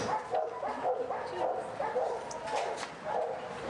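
A dog whining and yipping in a string of short, high calls, two or three a second.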